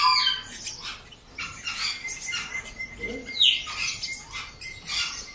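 Caged canaries chirping and calling in many short, high notes, with one falling call about three and a half seconds in.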